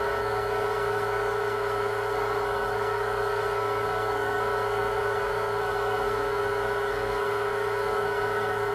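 Steady electrical hum and hiss with several fixed pitches held at one level, with no event standing out.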